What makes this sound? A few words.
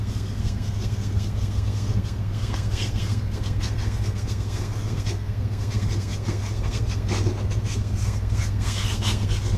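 charcoal drawing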